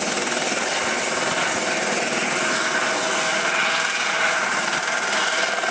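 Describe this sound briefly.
Light helicopter running and lifting off.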